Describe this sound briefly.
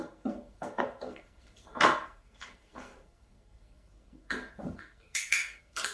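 A puppy rummaging with its nose among objects in a wooden box, the objects knocking and clattering against the wood in an irregular string.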